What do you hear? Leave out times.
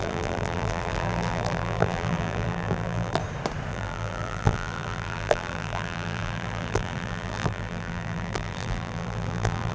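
Cleaver chopping the husk off a young green coconut.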